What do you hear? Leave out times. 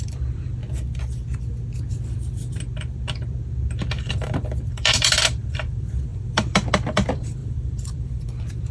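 Light clicks and clatter of small craft supplies being handled on a tabletop.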